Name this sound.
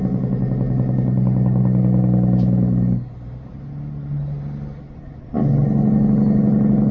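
truck engine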